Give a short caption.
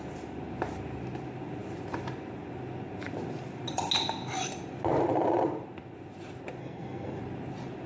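Kitchen counter work: scattered knocks and clinks of dishes and a knife.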